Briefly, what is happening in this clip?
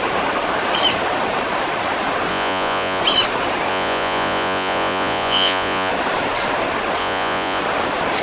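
Waterfall rushing steadily.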